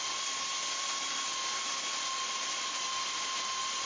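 Power drill running continuously at high speed against a pickup's steel cab door: a constant whine over a steady hiss, sagging very slightly in pitch.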